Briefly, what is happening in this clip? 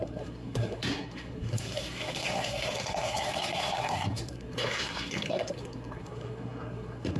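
Kitchen work: scattered knocks and clatters.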